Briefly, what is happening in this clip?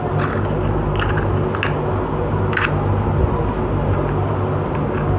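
Small plastic toy case being handled and its hinged lid opened.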